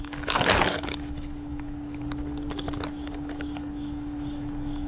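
Plastic zip-top bag crinkling about a second in as it is handled, then a few light clicks of metal tongs as a marinated fish is lifted out. Crickets chirp steadily throughout.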